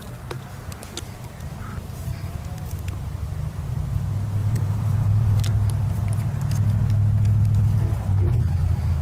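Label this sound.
cable connectors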